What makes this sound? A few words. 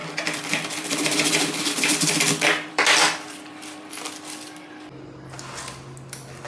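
knife cutting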